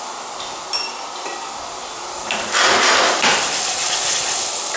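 Wooden spatula stirring diced potatoes in a nonstick frying pan, with a loud scraping, rustling burst about two and a half seconds in that eases into softer stirring. A light clink about half a second in.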